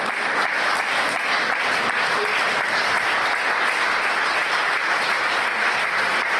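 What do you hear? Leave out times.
Concert audience applauding: steady, dense clapping with no pause.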